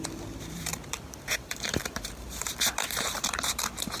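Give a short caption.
Scissors snipping paper in many short, irregular cuts, trimming around the outline of a paper pumpkin.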